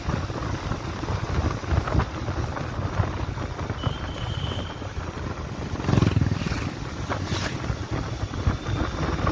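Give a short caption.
Bajaj Pulsar 150's single-cylinder four-stroke engine running steadily at cruising speed, heard from the rider's seat and mixed with wind rushing past the microphone.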